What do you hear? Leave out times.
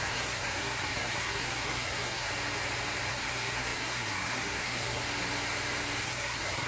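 Steady, even hiss of white and pink noise with a constant low hum underneath.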